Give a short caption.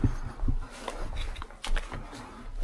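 Footsteps and gear rustling close to the microphone.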